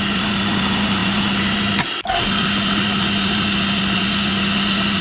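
Milling machine running, its end mill cutting along the edge of a metal frame plate: a steady motor hum with cutting noise, broken by a brief dropout a little over one and a half seconds in.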